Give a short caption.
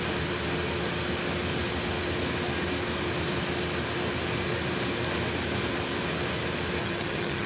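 Cabin noise inside a LiAZ 6213.21 articulated city bus: a steady hiss of fans and engine with a constant hum.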